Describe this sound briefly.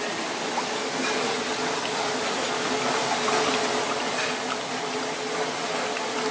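Two raw eggs being beaten with wooden chopsticks in a ceramic bowl: a continuous wet sloshing with faint scattered ticks of the chopsticks against the bowl, over a steady kitchen hum.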